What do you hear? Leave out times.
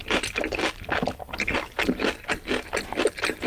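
Close-miked mouth chewing of crunchy food.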